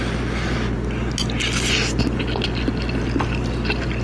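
A person chewing a mouthful of spicy noodles close to the microphone, with a few short, sharp mouth clicks scattered through it. A faint steady low hum runs underneath.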